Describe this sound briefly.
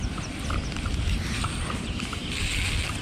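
Baitcasting reel being handled and slowly wound, giving faint scattered ticks over a low steady rumble.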